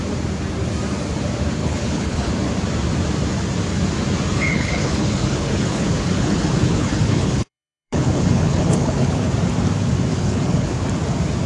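Steady low rumble and hiss of outdoor background noise, with no animal calls standing out, broken by a brief gap of total silence about seven and a half seconds in.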